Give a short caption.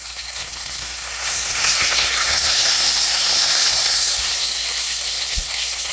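Food sizzling in hot oil.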